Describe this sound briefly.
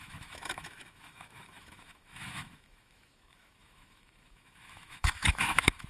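Handling noise from someone climbing into a plastic sit-on-top kayak at the water's edge: faint scuffs and scrapes.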